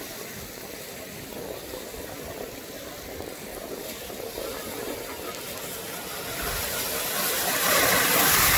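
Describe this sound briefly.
Ocean surf breaking on a rocky shore.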